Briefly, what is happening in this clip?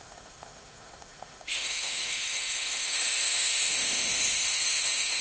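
A 45-degree powered microfracture pick drilling holes into the subchondral bone at the base of a knee cartilage defect: a steady high-pitched whirring hiss.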